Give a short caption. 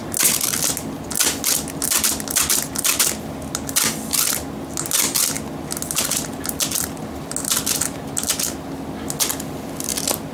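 Handling noise from a small soft-vinyl chameleon party-horn toy with a ball chain, turned over in the fingers: a run of a couple dozen irregular sharp clicks and crackles.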